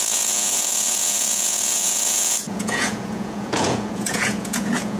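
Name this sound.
angle grinder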